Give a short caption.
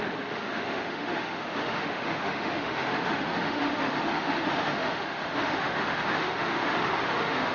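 Diesel engine of a tipper truck running as it creeps along, with a chip spreader on its tailgate laying stone chippings onto fresh bitumen during chip sealing.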